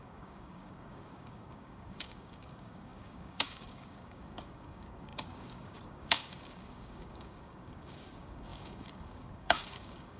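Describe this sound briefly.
Hatchet chopping a felled pine branch.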